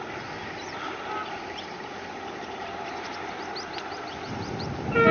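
Indian Railways diesel locomotive approaching, its engine rumble growing louder, then its horn sounding a loud, steady blast about five seconds in.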